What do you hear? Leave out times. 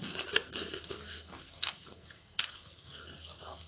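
A person chewing and crunching a mouthful of food close to the microphone, with irregular sharp clicks and smacks.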